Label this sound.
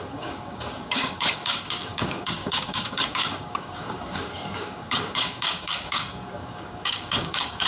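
screwdriver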